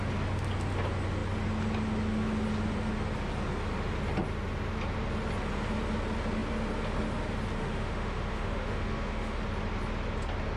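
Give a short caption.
Heavy diesel engines running steadily: a loaded log truck and knuckleboom log loaders working.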